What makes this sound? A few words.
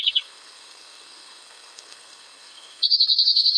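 songbird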